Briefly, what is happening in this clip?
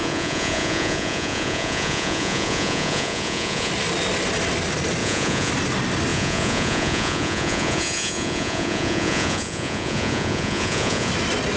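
Double-stack intermodal freight cars rolling past at speed: a steady rumble and clatter of steel wheels on rail with a constant whining tone.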